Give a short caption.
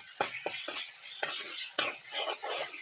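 Chopped tomatoes sizzling in hot spiced oil in a kadai, stirred with a metal spatula that knocks and scrapes against the pan.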